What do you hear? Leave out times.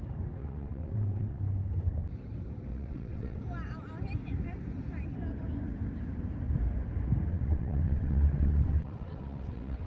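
Outdoor city ambience.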